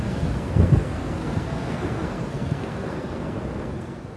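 Steady rain with low rumbles of thunder at the start and about a second in, fading out near the end.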